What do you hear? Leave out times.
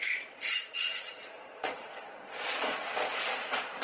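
A bunch of keys jingling in a few short metallic clinks, with a cardboard box being shifted and rustled.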